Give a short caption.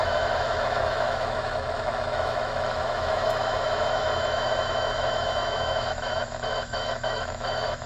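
Receiver audio from a Yaesu FT-891 on a 10-metre FM repeater channel: static hiss with several steady interfering tones, and scattered crackles. The tone is really loud; the operator suspects another distant repeater, or someone jamming, is coming through on the channel.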